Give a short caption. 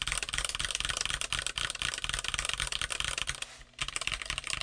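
Redragon K596 Vishnu TKL mechanical keyboard with Redragon Red switches and OEM-profile PBT keycaps being typed on fast.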